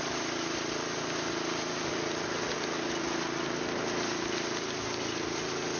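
Motorised feed grinder (hammer mill) running steadily while dry seed pods are fed into its hopper and ground fine: a constant motor hum under a continuous hissing, rattling grind.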